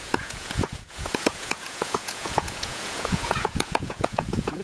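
Machete blade chopping into the trunk of a betel nut (areca palm), quick irregular strikes about two to three a second as a notch is hacked out of the wood.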